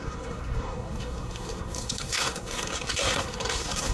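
Clear plastic bag crinkling briefly twice, about two and three seconds in, over a steady low hum.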